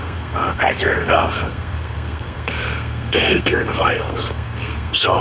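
A man whispering, in three short spells, over a steady low hum.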